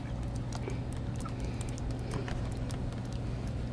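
Footsteps crunching in fresh snow about four inches deep: many light, irregular clicks over a steady low hum.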